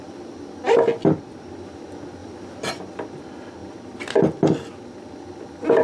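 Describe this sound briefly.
Kitchen knife blade knocking on a wooden butcher-block cutting board while quartering cremini mushrooms.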